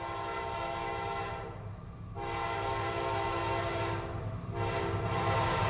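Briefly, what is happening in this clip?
Diesel freight train's locomotive horn sounding the grade-crossing signal of two long blasts, a short one and a long one, as the train approaches. After the horn stops, the heavy low rumble of the lead locomotives builds and grows loud as they pass close by.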